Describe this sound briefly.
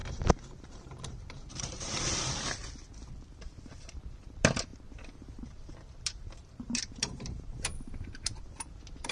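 Socket wrench ratcheting and clicking as lug nuts are run down onto the studs of a bolt-on wheel spacer, in many short, uneven clicks.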